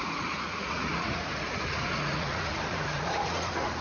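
Roadside traffic: a truck's engine hums under a steady rush of road and wind noise, with one brief sharp knock a little over three seconds in.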